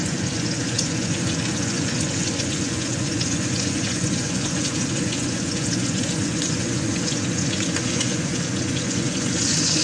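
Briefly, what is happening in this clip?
Steak sizzling in a hot frying pan, a steady spitting fry.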